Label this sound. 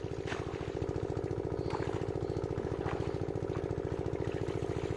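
engine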